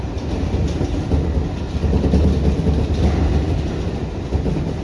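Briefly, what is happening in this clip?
Tobu Urban Park Line local electric train running along the line, heard from inside the front of the car: a steady rumble of steel wheels on the rails with clickety-clack over the track.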